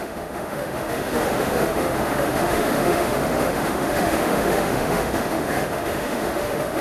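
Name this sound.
street noise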